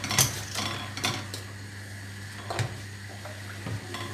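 A few sharp clicks and knocks as a plastic electric hand mixer and its metal beaters are handled and set down on a stone countertop, the mixer not yet running. A low steady hum sits underneath.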